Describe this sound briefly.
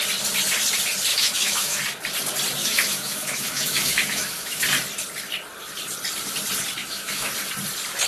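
Handheld shower head spraying water onto clothes and splashing into a bathtub: a continuous hiss of running water that swells and fades as the spray moves.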